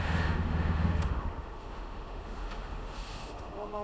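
Motorcycle engine idling, a steady low rumble that drops away a little over a second in, with a short hiss at the start.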